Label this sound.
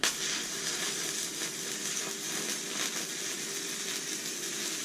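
arc welder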